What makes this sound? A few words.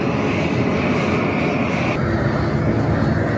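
workshop noise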